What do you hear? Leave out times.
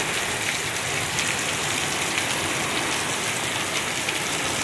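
Torrential rain pouring down hard and steadily, a dense unbroken hiss.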